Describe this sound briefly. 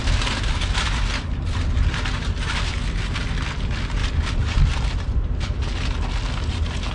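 Aluminium foil crinkling and rustling as gloved hands fold it tightly around a rack of ribs, over a steady low rumble.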